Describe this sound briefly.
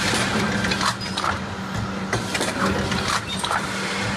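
CP3004 high-speed K-cup filling and packing machine running, with a steady hum under frequent sharp clacks and clicks from its pneumatic cylinders and indexing cup plate.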